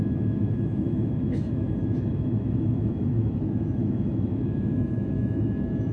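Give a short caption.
Steady roar of jet engines and rushing air heard inside an airliner's cabin during the climb after take-off.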